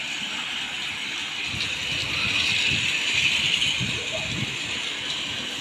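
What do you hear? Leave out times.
Centy battery-powered toy cargo train running on its plastic track.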